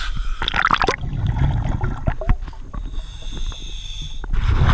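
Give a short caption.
Water lapping and splashing against a camera held at the surface.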